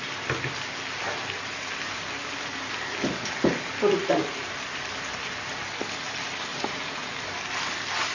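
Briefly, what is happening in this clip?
Food sizzling as it fries in a clay pot on a gas stove.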